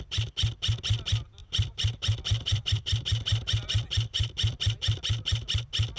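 Airsoft rifle firing close to the microphone, a rapid, even string of shots at about five to six a second, each a sharp crack with a low thud. It pauses briefly twice and stops near the end.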